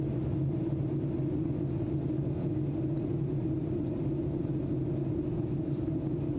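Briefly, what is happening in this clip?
Cabin noise of a Boeing 737-800 on approach: a steady low drone of its CFM56-7B engines and rushing air, heard from inside the cabin.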